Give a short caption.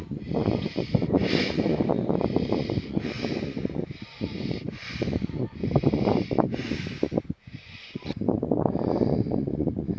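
Mouth-to-mouth rescue breaths blown into a limp deer's snout.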